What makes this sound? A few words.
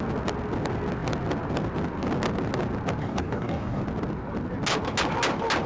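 gunshot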